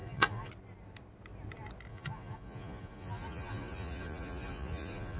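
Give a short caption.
Plastic clicks, knocks and rubbing as an Epson inkjet printer's casing is taken apart by hand with a screwdriver.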